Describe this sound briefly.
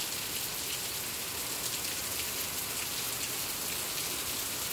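Heavy rain with hail pouring down: a steady, dense hiss of falling drops and pellets.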